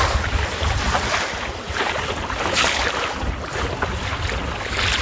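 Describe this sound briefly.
Wind buffeting the microphone in gusty surges over the wash of choppy water around a small sailboat under way.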